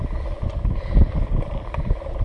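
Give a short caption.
Gusty low wind rumble on a mountain bike's GoPro microphone during a slow climb on a concrete track, with a few light clicks and rattles from the bike.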